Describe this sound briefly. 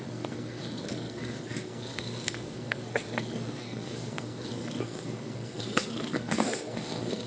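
Domestic cat purring steadily, with scattered small clicks and soft noises over it.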